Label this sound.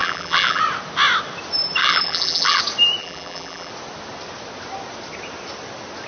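bird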